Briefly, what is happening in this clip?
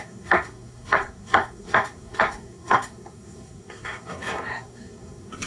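Kitchen knife chopping cucumber on a wooden cutting board.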